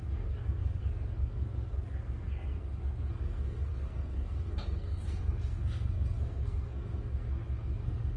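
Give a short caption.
Tugboat's diesel engines running with a steady low drone, heard inside the wheelhouse.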